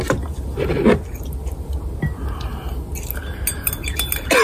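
Eating sounds: chewing with small clinks of a cup and tableware, then a short vocal sound from the eater near the end.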